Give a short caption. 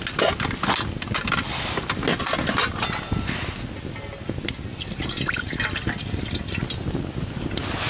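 Water pouring and sloshing.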